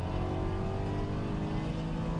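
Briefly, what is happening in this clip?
BMW M3 E92's V8 on a custom valved exhaust, heard from inside the cabin under hard acceleration on track. Its pitch rises through the revs and drops back at each upshift, several times over.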